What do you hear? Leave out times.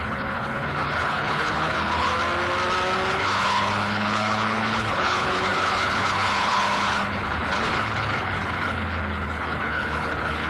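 Formula Mazda race car's rotary engine running hard on track, loud from the open cockpit.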